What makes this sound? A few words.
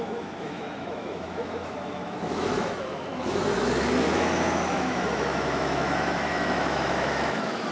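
wheel loader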